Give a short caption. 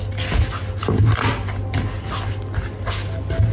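Hands kneading a flour dough in a plastic mixing bowl: irregular soft squishing and rubbing, with a few sharper knocks.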